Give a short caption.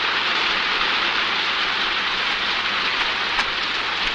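Heavy rain pouring down steadily.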